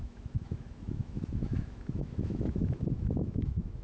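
Harbor Breeze 42-inch ceiling fan just switched on at its fastest speed, its downdraft striking the microphone as low, gusty wind noise that grows louder as the blades spin up.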